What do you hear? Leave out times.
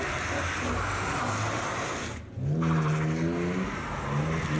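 Competition cars' engines revving hard on a tight course.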